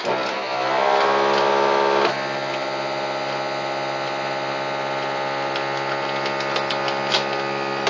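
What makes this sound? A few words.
vacuum sealer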